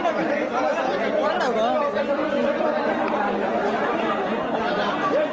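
A crowd of many voices talking and calling out over one another in a heated commotion, with no single voice clear.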